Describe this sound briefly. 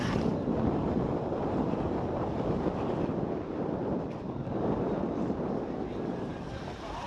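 Wind rushing over the microphone of a body-worn action camera as an ice-cross skater races down an ice track at speed, with the skate blades scraping and carving on the ice.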